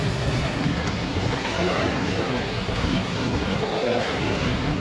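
Steady wind buffeting the microphone over the wash of sea water, with faint voices in the background.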